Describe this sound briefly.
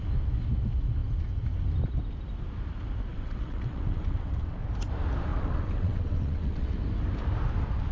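An ICE Adventure HD recumbent trike rolling along a tarmac cycle path: a steady low rumble of tyres and wind on the microphone.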